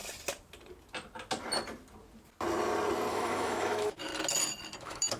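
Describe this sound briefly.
Metal parts being handled and clamped: a run of sharp metallic clicks and knocks.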